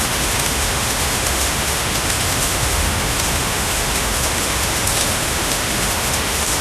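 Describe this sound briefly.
Steady rain falling, an even hiss of rainfall with many small, sharper drop ticks scattered through it.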